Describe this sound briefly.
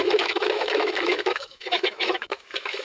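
Cups being washed by hand in a basin of water: irregular clinks, rubbing and sloshing in short bursts.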